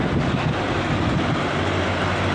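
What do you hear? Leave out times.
Outdoor street noise.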